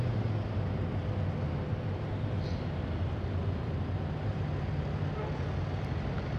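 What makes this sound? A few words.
ship engine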